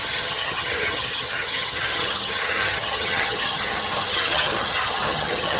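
Kitchen tap running in a steady stream into a plastic bowl of roselle calyxes, filling it with water to wash them.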